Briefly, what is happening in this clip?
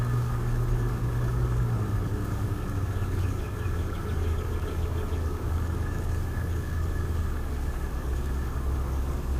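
Fishing reel being cranked.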